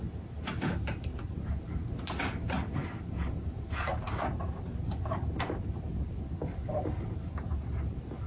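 Scattered small clicks and rustles of hands working insulated electrical wire and a plastic inline fuse holder, over a low steady hum.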